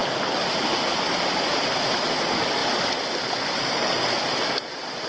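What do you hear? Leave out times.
Loud, steady rush of a rocky mountain stream cascading over boulders in whitewater.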